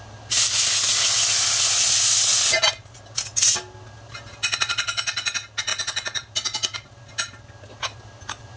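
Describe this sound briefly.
Plasma cutter cutting steel.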